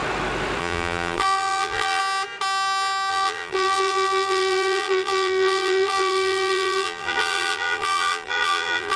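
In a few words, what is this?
vehicle horn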